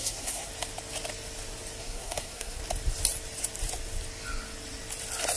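Scattered light clicks and rustling of hands working a coconut-husk pot, pressing pieces of clay roof tile in between the husk's fibrous segments. A low rumble comes in from about two to four seconds in, under a faint steady hum.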